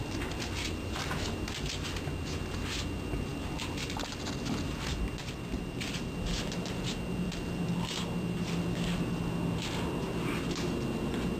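Irregular quick clicks and scratches of a cat's claws skittering on a tile floor as it pounces on and swats a feather boa toy, over a faint steady high whine.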